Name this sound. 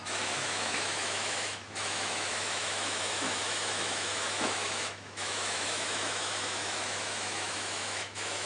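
pump sprayer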